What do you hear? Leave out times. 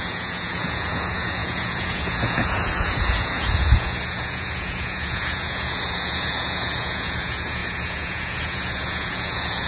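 Garden hose spraying water in a steady hiss onto a lawn.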